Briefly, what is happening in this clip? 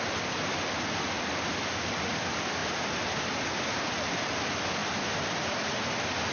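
Steady rush of water pouring down water slides and into the pools of an indoor water park.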